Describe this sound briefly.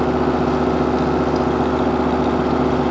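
Steady low mechanical hum of an idling engine, held at a constant pitch with a few unchanging low tones.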